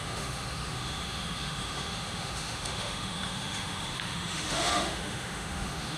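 Small omni-wheel robot's electric drive motors whirring steadily as it rolls along, with a sharp click a little after three and a half seconds in and a short noisy burst about a second later.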